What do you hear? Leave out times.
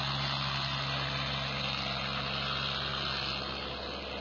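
Sonalika mini tractor's small diesel engine running steadily under load as it drags a tillage implement weighted with riders through the soil.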